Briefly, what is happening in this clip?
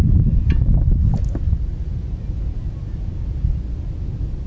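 Wind buffeting the microphone.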